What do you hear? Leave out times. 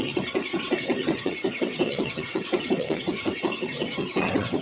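Engine lathe running and cutting, a tool turning the taper of a steel bevel pinion blank held in a four-jaw chuck: a steady mechanical drone with a fast, even pulsing and three sharp ticks.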